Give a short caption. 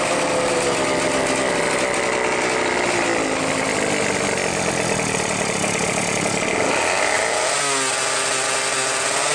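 Yamaha F1ZR's 110cc two-stroke single-cylinder engine, fitted with a large 34 mm carburetor and an expansion-chamber exhaust, running on a stand and being revved over and over. Its pitch climbs and falls in quick throttle blips.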